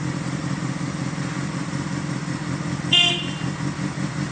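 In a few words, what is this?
motorcycle engine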